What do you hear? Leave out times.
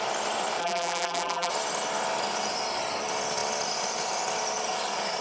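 Bosch GBH 187-LI cordless rotary hammer running steadily in hammer-drill mode, drilling into concrete with an ordinary non-SDS concrete bit.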